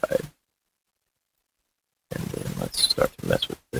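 A man's low muttering and grunt-like vocal sounds with no clear words. There is a dead-silent gap of about two seconds between them.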